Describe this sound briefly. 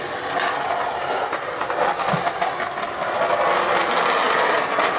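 Plastic toy excavator pushed along a tabletop by hand.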